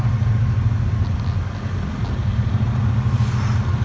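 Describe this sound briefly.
Diesel-electric freight locomotives, a GE ES44DC leading with three more units behind, running with a steady low rumble that grows gradually louder as they approach.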